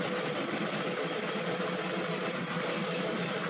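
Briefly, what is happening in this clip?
Diesel engine of a Komatsu PC210 hydraulic excavator running steadily, with a faint steady hum over a dense, even noise.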